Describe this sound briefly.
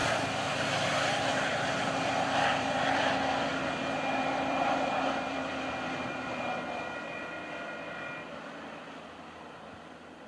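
A diesel locomotive on an MBTA commuter train pulling away: a steady engine drone with a high whine, fading as the train recedes.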